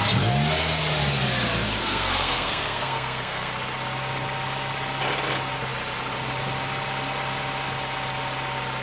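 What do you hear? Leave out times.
Nissan Sentra SE-R Spec V's QR25 2.5-litre four-cylinder engine with a full aftermarket exhaust, revved again and again in short blips that rise and fall back.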